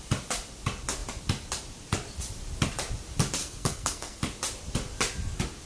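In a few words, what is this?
football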